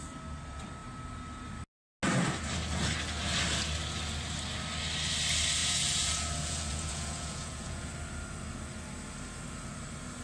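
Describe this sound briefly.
Diesel excavators and site machinery running with a steady engine drone.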